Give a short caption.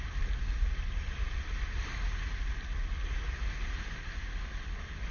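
Steady rush of a boat under way over open water, with wind buffeting the microphone and a heavy low rumble.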